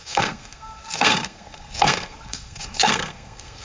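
A cleaver slicing a root on a round wooden chopping block. There are five evenly spaced chops, about one a second, each a sharp knock of the blade on the wood with a short rasp as it cuts through.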